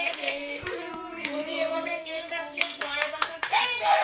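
Several people clapping their hands, with voices over it and a quick run of claps near the end.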